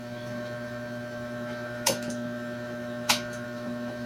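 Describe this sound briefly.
A handful of faint, sharp clicks of wicker spokes and strands knocking together as a coiled wicker basket base is handled, over a steady low electrical hum.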